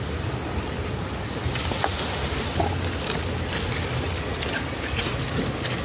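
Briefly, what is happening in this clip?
Steady, high-pitched drone of an insect chorus.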